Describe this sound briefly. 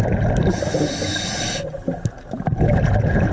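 Scuba diver breathing through a regulator underwater.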